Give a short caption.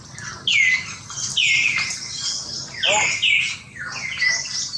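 Birds chirping.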